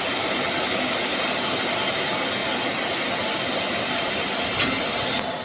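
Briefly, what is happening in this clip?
Railway train noise.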